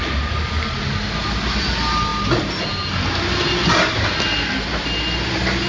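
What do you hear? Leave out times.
Forklift engine running, with short repeated warning beeps and a low hydraulic whine that rises and falls as the mast moves. Several sharp clanks come as a pallet is set down on a steel floor-scale platform and the forks slide out.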